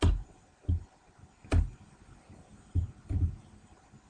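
A series of about six irregular low thumps, two of them with a sharp click on top.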